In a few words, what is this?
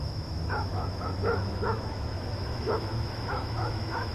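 cat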